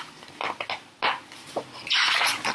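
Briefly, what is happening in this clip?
A hardback picture book being handled and its page turned: scattered small clicks and taps.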